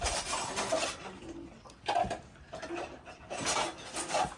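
Bird calls: several short calls, a low dove-like coo among them.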